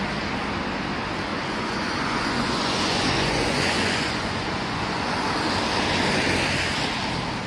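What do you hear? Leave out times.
Cars passing on a rain-wet city street, their tyres hissing on the wet road over a steady traffic background.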